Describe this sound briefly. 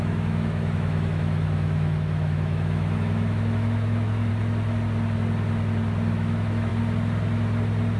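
Airboat engine and propeller running steadily.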